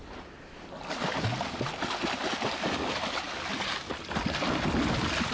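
Hooked tuna thrashing and splashing at the surface right beside the boat, the splashing picking up about half a second in and heaviest near the end.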